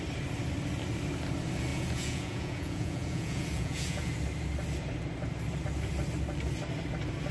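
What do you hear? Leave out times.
Tractor-trailer truck's diesel engine running steadily.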